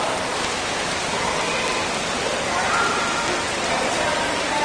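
Steady hiss of running, splashing water, with faint distant voices now and then.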